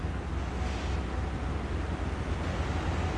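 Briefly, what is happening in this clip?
Diesel locomotive rolling slowly up to the platform, its engine giving a deep, steady rumble that grows slowly louder as it draws near.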